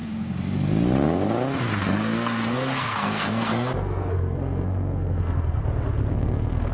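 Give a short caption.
Nissan 240SX (S13) engine revving up and down again and again as the car slides around a wet driveway.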